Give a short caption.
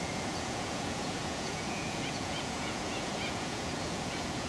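Outdoor ambience.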